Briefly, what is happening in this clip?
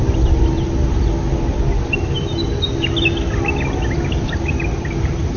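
Jet engines of a Boeing 737 airliner on short final before touchdown: a steady low rumble with a faint hum.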